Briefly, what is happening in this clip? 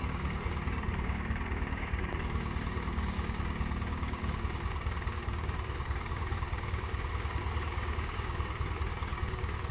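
Mitsubishi dump truck's diesel engine idling steadily, with a low, even hum throughout.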